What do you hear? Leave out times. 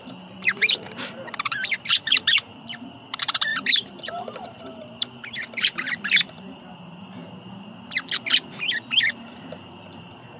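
Budgerigars chirping.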